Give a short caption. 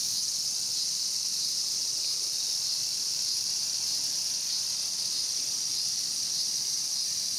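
Steady high-pitched buzzing of a cicada chorus.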